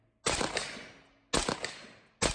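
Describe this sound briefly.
AR-15-style rifle fired semi-automatically.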